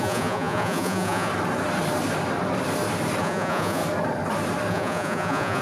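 Steady, even background noise with no clear voices, which cuts in and cuts out abruptly.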